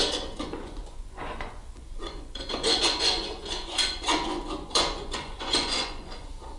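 Small metal hardware clinking and rattling as bolts are fitted by hand into a metal antenna mounting bracket, with several sharper clacks spread through.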